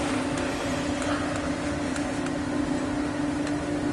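Steady hum of an electric fan: one constant low tone over a soft hiss, with a few faint ticks.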